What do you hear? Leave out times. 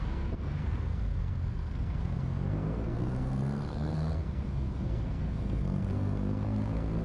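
The riding motorcycle's engine rising in pitch several times as it pulls away and speeds up in slow city traffic, over a steady low rumble and the noise of surrounding vehicles.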